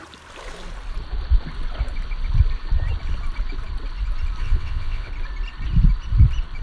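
Wind buffeting the microphone in a gusting low rumble, with gulls faintly and repeatedly calling above it.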